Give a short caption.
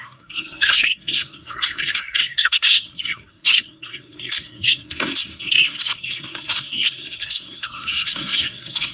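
Budgerigar chicks chirping rapidly and without pause as the mother budgie feeds them: high, squawky begging calls.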